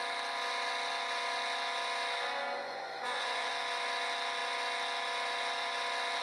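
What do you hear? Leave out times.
Sound decoder in an HO-scale Athearn Genesis GP39-2 model diesel playing a locomotive air horn through the model's small speaker, blown long, long, short, long as at a grade crossing.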